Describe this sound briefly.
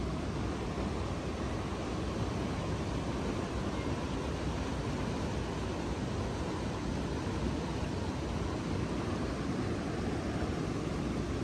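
Waterfall and fast-flowing creek water rushing over rocks, a steady, even rush.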